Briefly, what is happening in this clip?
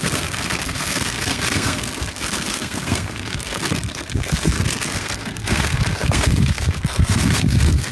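Clear plastic bag crinkling and rustling as it is pulled and handled around a new radiator.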